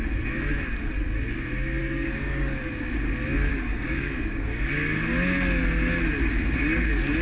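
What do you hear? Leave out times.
Snowmobile engine revving up and down as it rides through deep snow, its pitch rising and falling in repeated swells over a steady low rumble.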